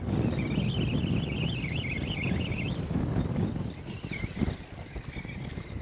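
Wind buffeting the microphone in a loud low rumble, easing about four seconds in. A wavering high whistle runs over the first three seconds, and a few light clicks follow near the end.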